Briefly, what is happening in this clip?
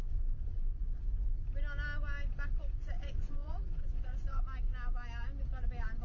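Steady low road and engine rumble inside a moving motorhome's cab. An intermittent voice comes and goes over it.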